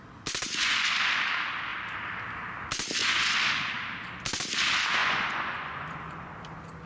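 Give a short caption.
Suppressed Texas Black Rifle Company M4 in 5.56 with a Griffin Armament Recce 5 suppressor firing three short full-auto bursts of a few rounds each.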